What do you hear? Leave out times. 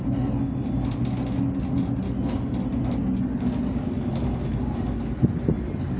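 Auto-rickshaw engine running steadily with road and traffic noise.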